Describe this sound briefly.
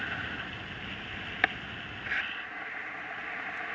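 Steady rush of airflow over the camera of a paraglider in flight.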